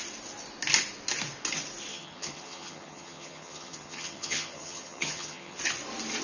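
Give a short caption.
A hand squeezing and mixing a soft potato, tomato and onion mash in a stainless steel bowl.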